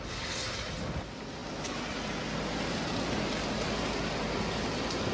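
Steady rushing hiss of a fire hose jet spraying water into burning, smoking scrub, with a brief dip about a second in.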